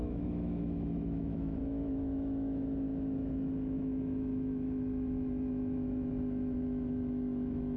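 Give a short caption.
Yamaha YZF-R1M's crossplane inline-four engine heard onboard at track speed.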